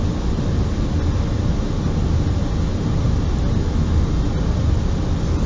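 Steady low hum and hiss of room tone, with no distinct sound events standing out.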